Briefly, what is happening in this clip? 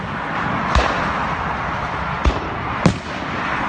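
Aerial firework shells bursting in the sky.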